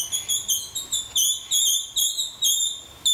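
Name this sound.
chirping call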